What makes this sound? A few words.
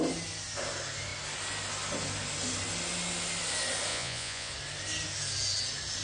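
power tool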